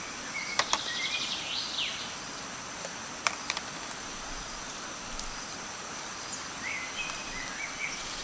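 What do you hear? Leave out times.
Forest ambience.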